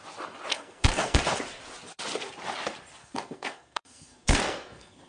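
Sudden loud bangs of a staged fight: two hits close together a little over half a second in, smaller knocks and scuffling between, and another loud bang near the end.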